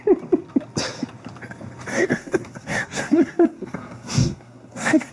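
Moaning and panting from an adult film playing with its sound up on a TV monitor: short rising and falling cries mixed with heavy breaths, coming irregularly.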